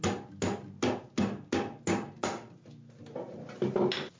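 Mallet striking a link of roller drive chain clamped in locking pliers, about three sharp blows a second for ten or so strokes. After a short pause come two or three more quick blows near the end.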